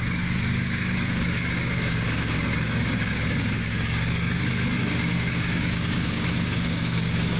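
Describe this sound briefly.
Ferrari 95RS compact tractor with its 40 hp Lombardini engine running steadily, driving a front-mounted Alfagri brush-cutter mower through grass.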